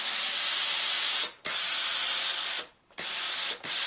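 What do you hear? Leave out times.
Tefal Express Anti Calc steam generator iron puffing out steam in vertical-steaming mode.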